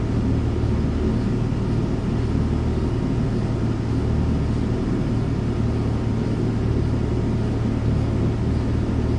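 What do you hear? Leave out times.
Steady hum of running machinery: a constant low drone with faint steady tones above it, unchanging throughout.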